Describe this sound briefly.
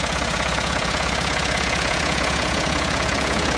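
Ford 4610 tractor's three-cylinder diesel engine idling steadily.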